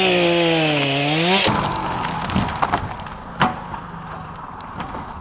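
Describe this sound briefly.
A chainsaw running at high revs.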